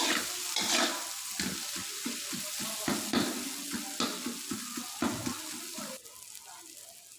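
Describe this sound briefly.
Onions and powdered spices sizzling in hot oil in a metal kadai, stirred and scraped around the pan with a metal spatula in quick, irregular strokes: the masala is being fried.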